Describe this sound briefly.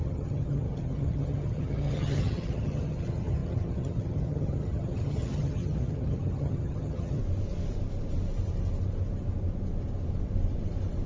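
Inside a moving bus.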